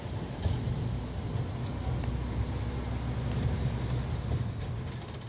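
Wind buffeting the camera's microphone: a steady low rumble with a thin hiss above it, which drops away at the very end.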